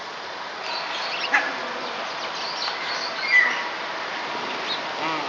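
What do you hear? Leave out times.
Scattered short bird calls and chirps over a steady background hiss, with a few sharp brief sounds.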